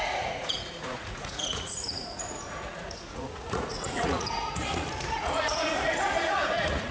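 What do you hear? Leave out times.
A basketball bouncing and being dribbled on a hardwood court, in short sharp knocks throughout, with players' voices calling out, all echoing in a large sports hall.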